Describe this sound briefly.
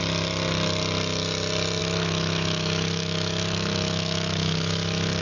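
Cub Cadet garden pulling tractor's engine running steadily at high throttle as it drags a weight-transfer pulling sled down the track.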